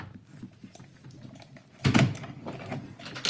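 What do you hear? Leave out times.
Handling noise of a plastic computer mouse and its cable being moved about and set down: a few sharp knocks and rustles.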